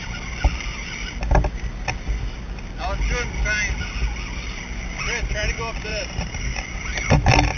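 Electric motors and drivetrains of radio-controlled rock crawlers whining in short rising-and-falling bursts as they are throttled over rocks, with a few clicks and a loud knock near the end.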